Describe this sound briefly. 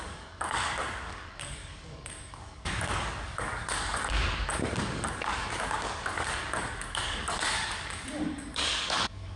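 Table tennis rallies: the ball clicking sharply off the paddles and the table in quick runs, with short pauses between points.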